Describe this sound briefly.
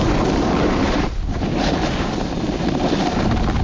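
Wind buffeting the microphone of a camera carried downhill at speed, a loud rough rumble over the scrape of a board or skis sliding on snow.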